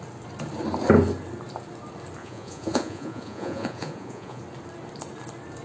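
A ladle stirring runny payasam in a metal pressure-cooker pot: soft liquid sloshing with a few light clinks and knocks of the ladle against the pot.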